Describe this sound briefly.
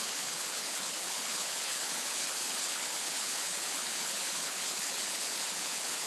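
Steady, even hiss of falling and running water, unchanging throughout.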